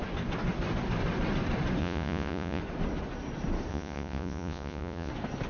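Railway carriage on the move, heard from inside: a steady rumble of the running train, with a faint high whine that comes and goes from about halfway through.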